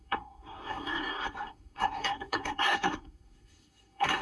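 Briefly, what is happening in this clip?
Telescope tripod being assembled by hand: the accessory tray is fitted onto the central rod and screwed down, giving scattered clicks, taps and scrapes.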